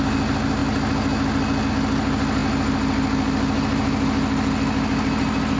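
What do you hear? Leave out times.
Ford F-350 Super Duty pickup's engine idling steadily.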